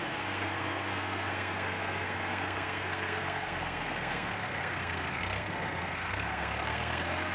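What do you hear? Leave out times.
Indo Farm 3048 DI tractor's diesel engine running steadily.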